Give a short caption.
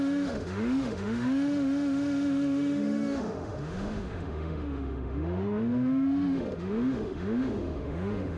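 Polaris mountain snowmobile's two-stroke engine revving hard while riding deep powder.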